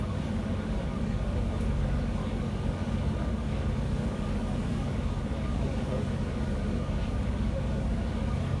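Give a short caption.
Steady low drone of a harbour ferry's engines while it is underway, with a constant hum and no change in pace.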